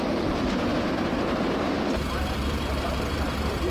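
Wildfire burning, a dense rushing hiss, which cuts off about two seconds in to the low steady hum of fire engines idling.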